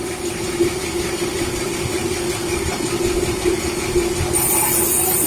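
STW log band sawmill running, a steady machine hum with a constant tone. A high hiss joins about four and a half seconds in as the blade works through a large red meranti log.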